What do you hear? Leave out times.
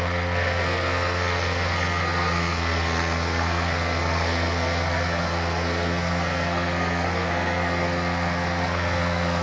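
Fiat 315 tractor's diesel engine running steadily under load as it pulls a subsoiler deep through the soil.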